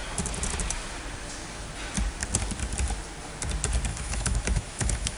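Typing on a computer keyboard: a run of quick, uneven keystrokes.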